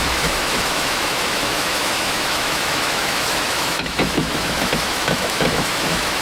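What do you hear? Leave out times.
A steady rushing hiss runs throughout.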